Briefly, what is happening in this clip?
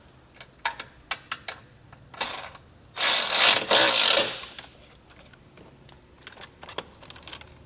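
A hand ratchet clicks in short runs as a 10 mm bolt is threaded back in through a bracket.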